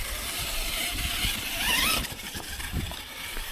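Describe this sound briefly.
Losi LMT Grave Digger 1/10 RC monster truck driving on a 2S battery: its brushless motor whines, rising and falling in pitch as it speeds up and eases off, over tyre and drivetrain noise as it goes over its first small jumps.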